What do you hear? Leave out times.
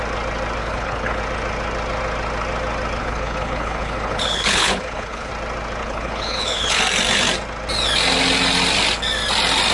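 Tractor engine idling steadily.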